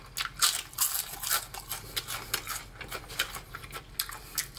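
Homemade fried potato chips crackling and clicking against a stainless steel bowl as fingers pick through them: many short, crisp, irregular clicks, several a second.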